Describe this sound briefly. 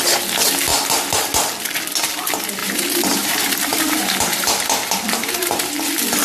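Metal spatula scraping and clinking irregularly against a kadai while stirring and breaking up egg into small crumbles, over a steady sizzle of the egg frying in oil.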